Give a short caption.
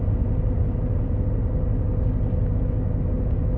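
Inside a Daewoo FX116 coach under way: its rear-mounted Doosan DL08S turbocharged inline-six diesel and the tyres on a wet road make a steady low rumble.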